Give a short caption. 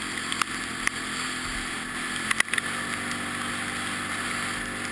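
Quad bike (ATV) engine running under way on a dirt track.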